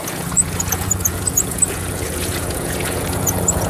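Fishing reel being cranked steadily, a low even whirring, as a hooked crucian carp is reeled in toward the bank.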